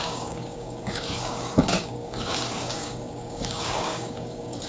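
Rubber spatula folding thick carrot cake batter with shredded carrots in a stainless steel bowl: faint wet squishing, with one sharper knock a little under two seconds in.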